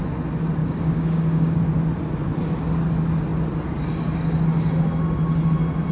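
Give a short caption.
Shanghai Metro Line 11 train with a steady low hum and rumble.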